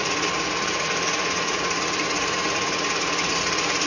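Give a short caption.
Film projector running, a steady mechanical whirr with a constant hum, as an old silent cine film is played.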